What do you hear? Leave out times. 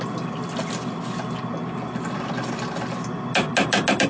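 Studio work noise over a steady background hum.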